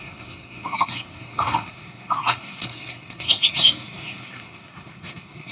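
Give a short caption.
Scattered sharp metal clinks of a spoon and a perforated boondi ladle knocking against a steel wok and bowl while batter is dropped through the ladle into the frying oil.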